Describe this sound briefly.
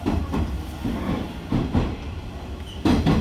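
Inside a Hanshin 1000 series train pulling out and gathering speed. The low running rumble grows louder, and the wheels clack over rail joints more and more often as the train speeds up.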